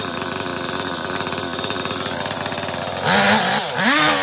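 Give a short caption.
Petrol chainsaw cutting branches, revved in short bursts that rise and fall in pitch and dropping back to a steady idle between cuts.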